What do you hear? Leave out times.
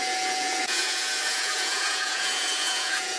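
Band saw cutting a thick pine board along a curved line.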